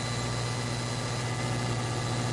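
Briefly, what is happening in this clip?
Steady low hum with an even hiss over it, with no distinct events.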